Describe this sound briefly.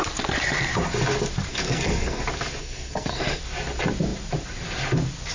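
Scattered light clicks and knocks as a washing machine's threaded leveling foot is turned by hand to shorten it and lower that corner of the machine.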